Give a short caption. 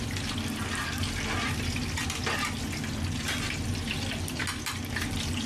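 Chicken wings deep-frying in a large pot of very hot oil, a steady sizzle, with a few light clicks as they are stirred with long cooking chopsticks.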